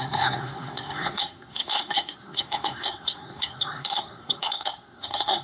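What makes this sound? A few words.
hand tools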